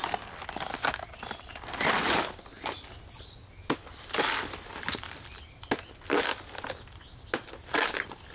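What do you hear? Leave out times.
Fleshy leaf sheaths of a felled banana trunk being cut with a sickle and torn away in layers to reach the inner stem: irregular crisp cracking and ripping, with a few sharp snaps.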